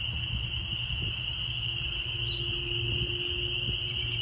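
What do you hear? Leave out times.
A steady chorus of crickets trilling, with a few faint bird chirps and a low rumble underneath.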